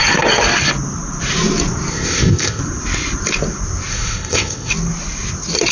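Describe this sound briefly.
Small clicks, knocks and scrapes of a new spin-on oil filter's metal canister being turned by hand onto its mount.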